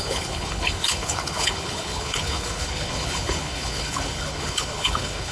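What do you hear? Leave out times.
Eating sounds: about a dozen sharp clicks and crunches at uneven intervals, from chewing and handling crisp green mango, over a low steady hum.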